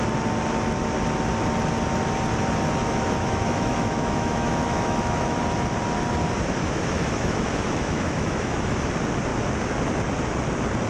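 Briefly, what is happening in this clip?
Steady rush of wind over a land speed streamliner for the first two thirds.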